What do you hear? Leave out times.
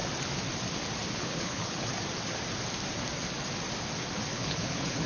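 Steady rain falling, a dense even hiss with no breaks, with a low rumble of thunder underneath.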